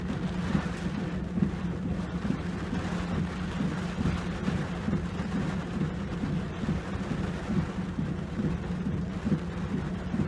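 Rain falling on a pickup truck, heard from inside the cab, over a steady low hum.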